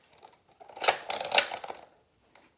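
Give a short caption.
Plastic clicks, snaps and rattles of a toy shotgun-style blaster being handled and reloaded with plastic shells.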